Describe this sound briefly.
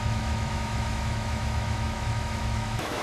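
Steady low rumble and hum with a few held tones, like machinery running.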